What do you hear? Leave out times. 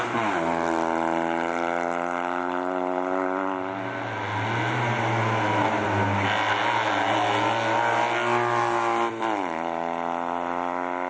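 Competition cars, among them a Mitsubishi Lancer Evolution and a small Fiat 126p, driven hard up a tarmac hill-climb one after another. The engines rev high, pitch climbing through each gear and dropping sharply at the shifts.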